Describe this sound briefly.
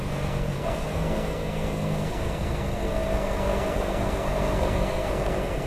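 2020 Yamaha MT-03's 321 cc parallel-twin engine running at steady road speed, with wind rush on the microphone.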